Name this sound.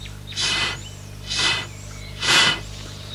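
breathing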